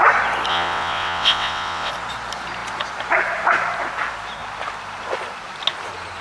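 A dog barking in short single barks: one at the start and two close together about three and a half seconds in, with a few fainter sharp snaps between.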